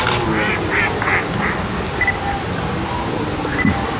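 Distant waterfowl calling: a run of about five short calls in the first two seconds, then a brief high call twice. A short knock comes just before the end.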